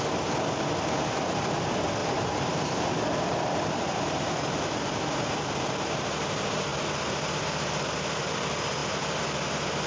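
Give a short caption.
Weichai marine diesel main engine being stopped with the stop button, its speed falling from about 400 rpm toward a standstill. The engine-room noise stays steady and loud throughout.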